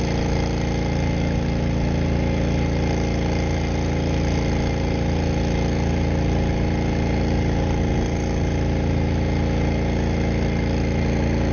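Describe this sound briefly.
A brush fire truck's engine and water pump running loud and steady while the hose sprays.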